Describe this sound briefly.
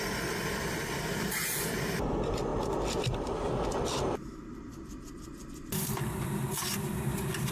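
Clicks and clatter of a backpacking gas canister stove being screwed on and handled.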